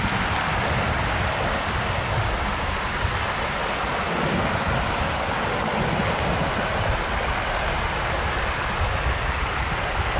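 Shallow rocky mountain stream rushing over stones and small cascades, a steady hiss, with wind buffeting the microphone in an uneven low rumble.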